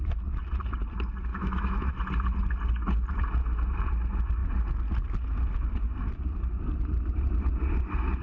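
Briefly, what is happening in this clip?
Mountain bike riding fast down a dirt and gravel trail: heavy wind rumble on the camera's microphone, tyre noise and frequent rattling knocks as the bike goes over bumps.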